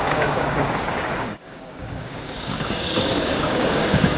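Live steam model locomotives running on a garden-railway layout, with voices in the background. The sound drops out suddenly about one and a half seconds in, then comes back.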